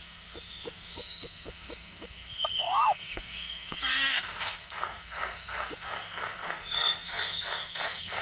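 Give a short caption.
Birds chirping over an outdoor nature ambience.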